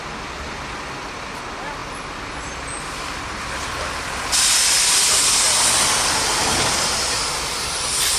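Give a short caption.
Diesel double-decker bus idling at a stop amid street traffic.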